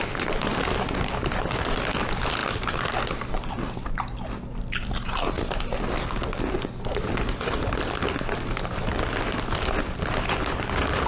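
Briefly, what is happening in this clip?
Close-miked crunching and chewing of Ruffles ridged potato chips.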